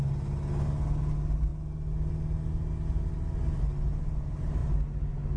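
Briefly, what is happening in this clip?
A 1972 Plymouth Duster's 318 V8 engine running under way, heard from inside the cabin over low road rumble.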